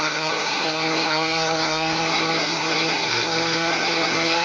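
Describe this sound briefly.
Hitachi 22cc two-stroke brush cutter engine revving up to a steady high speed.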